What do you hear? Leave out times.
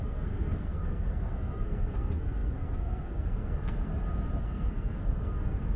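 Steady low rumble of the city outdoors.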